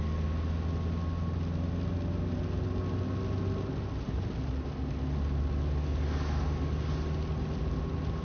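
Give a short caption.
Car running along a rain-wet road, heard from inside the car: a steady engine note and road noise, the engine pitch shifting as speed changes, with a few short clicks or swishes along the way.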